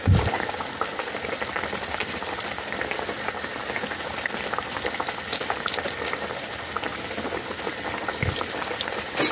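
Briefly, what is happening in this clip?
Potato patties (maakouda) deep-frying in a pan of hot oil: a steady sizzle and bubbling, with scattered louder pops and crackles as more patties are laid into the oil.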